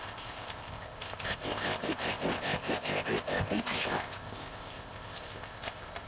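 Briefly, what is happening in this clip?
Cauliflowers being harvested by hand: large leaves rustling and brushing, and the thick stalks cut with a knife, in a busy run of crisp rasps and snaps.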